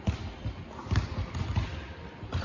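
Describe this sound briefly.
Basketball bouncing on a hardwood gym floor.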